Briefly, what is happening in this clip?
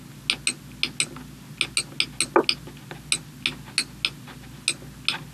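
Pen stylus tapping on a drawing tablet while handwriting.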